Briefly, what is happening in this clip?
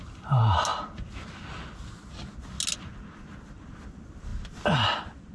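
Ratchet wrench clicking in short, sharp strokes as the rear differential's fill plug is tightened.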